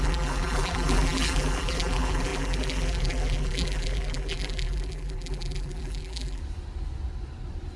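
Jeep driving slowly along a rough dirt trail: a low engine and drivetrain rumble with rushing tyre and road noise, louder over the first few seconds and then easing off.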